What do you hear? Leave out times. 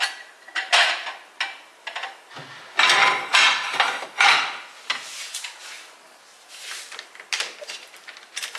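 Dishes and cutlery clinking and clattering as they are handled and put away.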